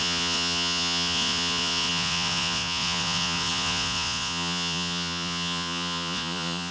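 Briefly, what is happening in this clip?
Small engine of an off-road trail vehicle running continuously, its revs rising and falling again and again.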